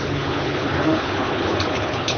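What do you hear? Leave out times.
Commercial combi oven opened and a metal baking tray slid onto its rack.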